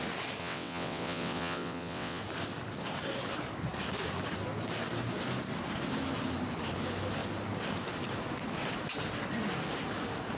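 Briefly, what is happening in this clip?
Footsteps of someone walking on a city pavement, with irregular knocks of a handheld camera, over steady street noise and snatches of voices.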